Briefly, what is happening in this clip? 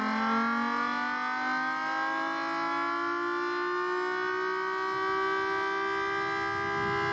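Electromechanical warning siren winding up from a standstill.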